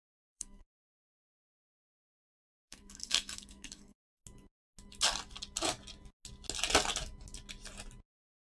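A foil trading-card pack wrapper being torn open and crinkled by hand, in three bursts of rustling starting about two and a half seconds in.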